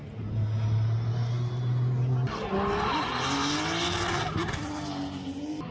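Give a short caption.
Drift cars, BMW 3 Series coupes and a Corvette, sliding through the corner one after another. Their engines rev up and drop back again and again on the throttle, and the tyres screech in long loud bursts as the cars go sideways.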